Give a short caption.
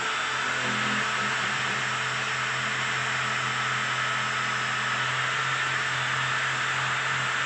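Electric drill fitted with a wire wheel brush running steadily, scouring rust off the sheet-steel bottom edge of a refrigerator cabinet.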